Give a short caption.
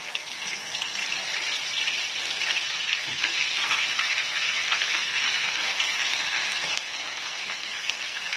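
Pieces of mackerel tuna frying in oil in an aluminium wok over a low gas flame.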